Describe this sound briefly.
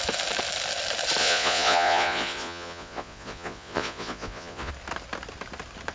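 Chili being roasted in a hot pan: a utensil scrapes and taps against the pan in quick, uneven strokes.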